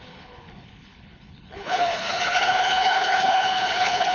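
RC catamaran speedboat's battery-powered electric motor and propeller punched to full throttle: a high whine rises sharply about two seconds in, holds steady and loud, then starts to fall away near the end.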